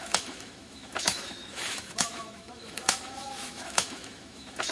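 Sharp knocks repeating at a steady beat of about one a second, with smaller knocks between, some followed by a brief ringing tone.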